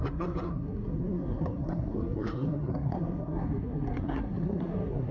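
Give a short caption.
Many sport bike, dirt bike and quad engines running together at low speed, their overlapping pitches wavering up and down as throttles open and close.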